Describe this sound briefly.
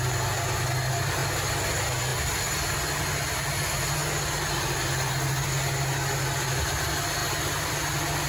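Steady low mechanical hum of running machinery with a hiss over it.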